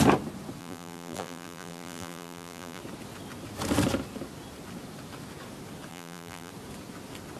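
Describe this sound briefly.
Guinea pigs moving about their cage.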